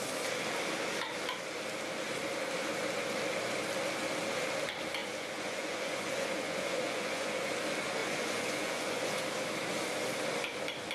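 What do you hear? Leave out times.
Food stir-frying in a wok over a high-flame gas burner: a steady rush of burner and sizzle.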